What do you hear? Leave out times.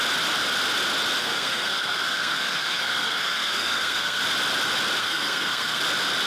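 Loud, steady rush of airflow over a camera mounted outside on the fuselage of a Nimbus-2 sailplane in gliding flight. It is an unchanging hiss with a hollow, whistling colour.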